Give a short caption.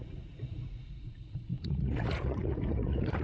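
Scuba diver breathing through a regulator underwater.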